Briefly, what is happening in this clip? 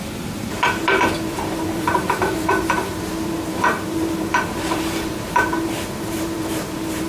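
Light metal-on-metal clinks and taps, about eight in an irregular run, each with a short ring, as small metal pieces are handled on a workbench.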